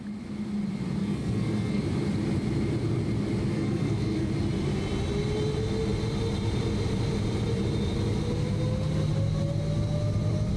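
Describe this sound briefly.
Boeing 777-300ER's GE90-115B turbofan, heard from inside the cabin, spooling up to takeoff thrust.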